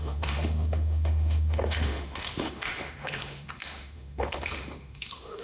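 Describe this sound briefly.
Close-miked eating: wet chewing, lip smacks and slurps of soupy Maggi instant noodles, with crunchy bites of fried samosa pastry as many short sharp clicks.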